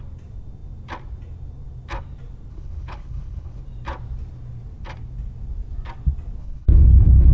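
A clock ticking about once a second over a faint low hum. About six and a half seconds in, it gives way to the louder low rumble of a car driving, heard from inside the car.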